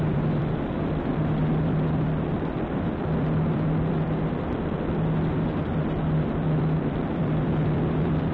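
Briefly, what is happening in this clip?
Motorcycle on the move as picked up by its own mounted camera's microphone: a loud, steady rush of wind and road noise with a low engine hum that drops in and out.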